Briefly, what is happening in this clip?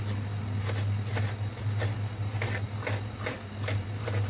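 Knife slicing bitter gourd on a plastic cutting board: a quick, irregular run of clicks as the blade goes through and strikes the board. A steady low hum runs underneath.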